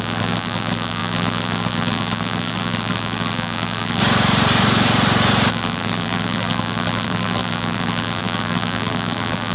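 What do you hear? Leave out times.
Murray 12.5 hp lawn tractor engine running steadily while driving, very loud and close.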